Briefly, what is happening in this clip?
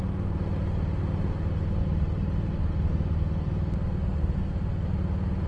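Honda X-ADV 750's parallel-twin engine running at a steady cruise, heard through a helmet-mounted camera.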